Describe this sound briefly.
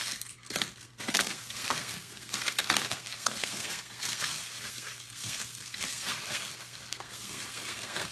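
Bubble wrap and plastic packing film being handled and pulled out of a cardboard box, crinkling continuously with many sharp, irregular crackles.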